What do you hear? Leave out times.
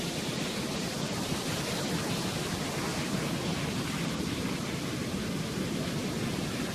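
Pacific Ocean surf breaking on a sandy beach.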